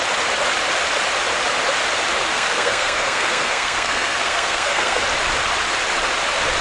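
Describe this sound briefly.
Small rocky stream splashing steadily down a short cascade into a pool.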